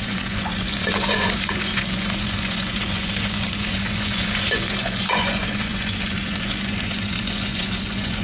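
Hot butter and meat juices sizzling in the roasting pan as a spoon bastes a bone-in ribeye, with a few light clinks of the spoon against the pan, the loudest about five seconds in. A steady low hum runs underneath.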